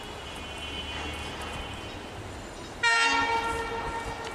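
Bangladesh Railway diesel locomotive approaching with a low engine rumble. About three seconds in, it sounds its horn in one loud blast that fades slightly over the next second and a half.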